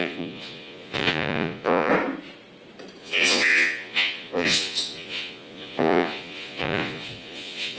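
A run of about seven sharp knocks and clunks: wooden sideboard drawers being shut and things being set down on a wooden countertop, one of them with a brief metallic clink.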